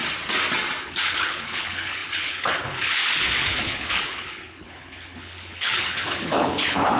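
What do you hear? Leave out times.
Lengths of scrap copper pipe and rod being thrown onto a pile, clattering and clanking at irregular intervals with a few louder crashes.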